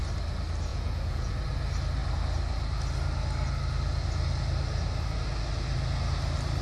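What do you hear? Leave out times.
Diesel freight train approaching and passing with a steady low rumble.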